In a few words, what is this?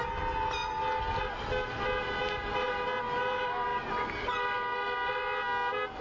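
car horn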